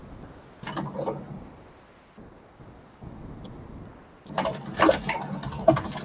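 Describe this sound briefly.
Soft clicking and tapping in three short bursts.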